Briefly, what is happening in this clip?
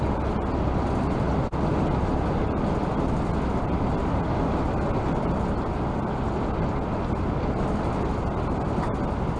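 Steady road and engine noise of a vehicle cruising at highway speed, picked up by a dash cam inside the cab, with a couple of faint ticks.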